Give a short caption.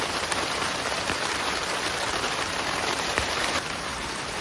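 Steady rain falling on the fabric of an inflatable tent, heard from inside.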